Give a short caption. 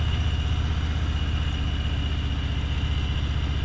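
Touring motorcycle's engine running steadily at road speed, a low drone with wind and road noise on the bike-mounted microphone.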